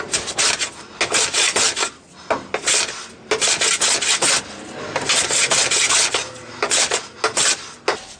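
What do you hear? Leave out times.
Hand plane shaving old paint and wood off a painted tabletop in repeated short strokes.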